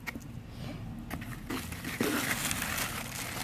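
Shredded paper packing rustling and crinkling inside a cardboard box as a hand digs through it, after a few light clicks at first; the rustling gets thicker about one and a half seconds in.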